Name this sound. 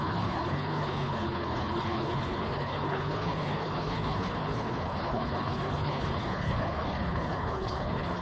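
race car engine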